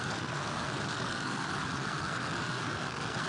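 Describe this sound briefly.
Storm wind and heavy breaking surf picked up by an outdoor pier camera's microphone: a loud, steady rush of noise with no letup.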